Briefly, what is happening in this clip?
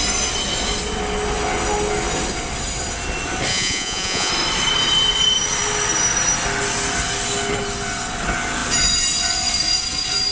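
A DE15 diesel locomotive hauling a tourist trolley train passes close by, its engine rumbling low.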